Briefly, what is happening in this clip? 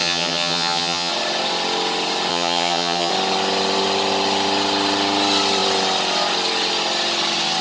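Homemade band sawmill running at full speed, ripping sengon wood into boards.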